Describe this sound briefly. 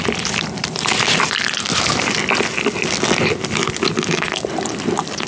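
Close-miked eating of BHC Red King fried chicken wings in a sticky red sauce: crisp crunching of the fried coating mixed with wet, sticky chewing.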